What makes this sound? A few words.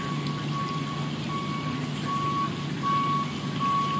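backup alarm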